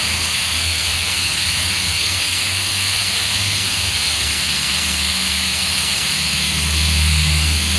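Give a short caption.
Garden hose spray hissing steadily as it falls on a lawn.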